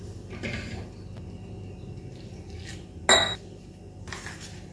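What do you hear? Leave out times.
Steel spoon clinking and scraping against a stainless steel plate in irregular taps, stirring roasted rice flour with hot water into dough.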